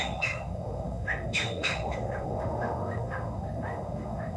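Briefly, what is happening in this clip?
Woodpeckers calling loudly as they fight.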